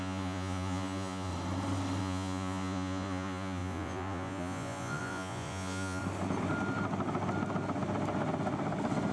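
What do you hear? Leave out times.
Komatsu PC228USLC excavator's diesel engine running under load, its pitch rising and falling as the hydraulics work the boom and bucket.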